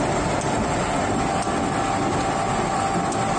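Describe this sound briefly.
Metal lathe running with a steel spur gear spinning in it: a steady mechanical din.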